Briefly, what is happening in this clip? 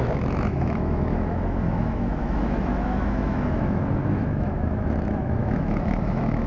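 Motorcycles on the move: engines running under a heavy steady rumble.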